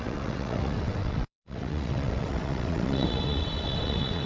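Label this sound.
ambient noise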